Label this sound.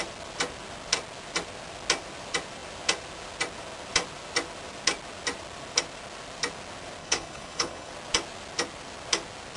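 clock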